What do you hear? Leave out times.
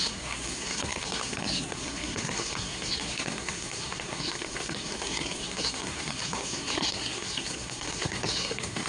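Steady light rain with irregular close drops pattering and ticking, dripping from the edge of a thatched roof onto wet ground and stones.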